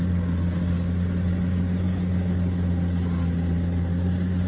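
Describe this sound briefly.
Heavy engine of a harvesting machine running steadily.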